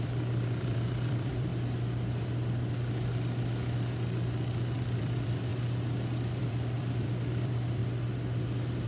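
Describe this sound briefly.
Cobbler's shoe finishing machine running with a steady motor hum while a heel is sanded against its spinning sanding wheel.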